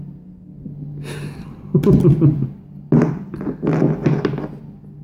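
Multimeter test leads being handled: a few taps and clicks of the probes and cables, the sharpest about two and a half seconds in, over a faint steady low hum.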